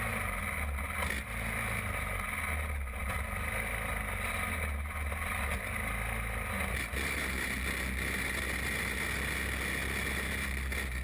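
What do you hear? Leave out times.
Champ kart's small engine running at low revs, heard close up from a camera mounted on the kart.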